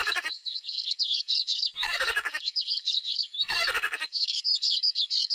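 Rapid high-pitched chirps and squeaks with hardly a break, cut across four times, about every two seconds, by a short harsh call with a low buzz under it.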